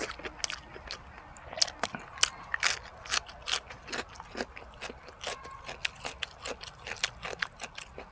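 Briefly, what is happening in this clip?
Someone chewing a crunchy salad of jellyfish and beef tripe.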